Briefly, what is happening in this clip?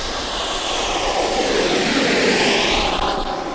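Model turbine jet engine on an RC car, running with a loud high-pitched whine.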